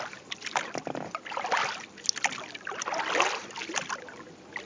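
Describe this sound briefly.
Oars of an inflatable rowing boat stroking through calm lake water.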